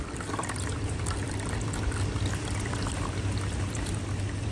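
Water pouring steadily from a plastic bottle into a burping funnel's pool of coolant, splashing and bubbling, as the cooling system is topped up with water. A steady low hum runs underneath.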